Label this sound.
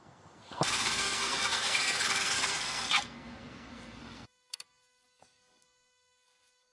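electric drill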